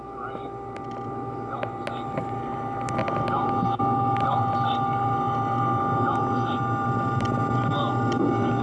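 Cockpit voice recorder audio from a C-5 Galaxy on a failing approach: a steady cockpit hum with two steady tones running through it and occasional clicks, growing gradually louder.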